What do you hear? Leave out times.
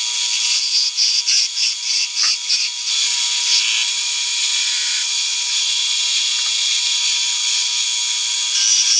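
Harbor Freight Central Machinery 10x18 mini wood lathe running with a steady whine while a hand chisel cuts the spinning wood spindle. Each pass gives a rasping hiss that swells and fades, in repeated strokes.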